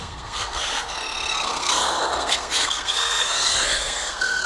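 ZD Racing 08425 1/8 brushless buggy running hard on a 4S battery: a high-pitched whine from the brushless motor and drivetrain in several pitches that fall gently, over a rushing noise that peaks about two seconds in.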